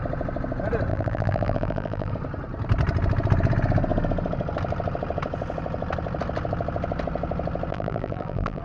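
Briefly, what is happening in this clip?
Fishing boat's engine running steadily with a fast, even chugging.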